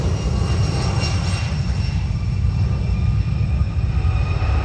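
Engines of an Air Canada Jazz regional airliner running loud: a steady deep rumble with several high, even whining tones on top.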